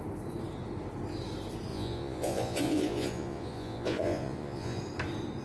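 A few light clicks and taps as a spice shaker is handled over a glass baking dish, the sharpest tap about three and a half seconds in, over a steady low kitchen hum.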